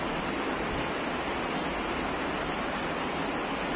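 Steady, even background hiss with no distinct events, cutting off suddenly at the end.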